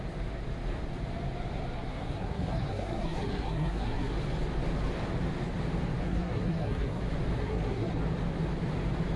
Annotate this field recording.
Binaural recording of ride from Neos-Kosmos to Acropoli with M2 line. Recorded with Soundman OKM + Sony D100